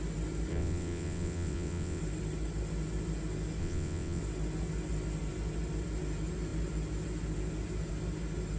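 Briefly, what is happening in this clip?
Wood-Mizer LT70 sawmill's engine running steadily.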